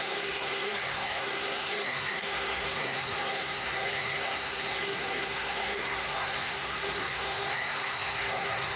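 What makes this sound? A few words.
angle grinder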